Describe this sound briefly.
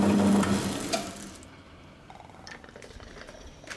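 Cutoff saw with its coolant pump running: a steady hum over a hiss of flowing coolant.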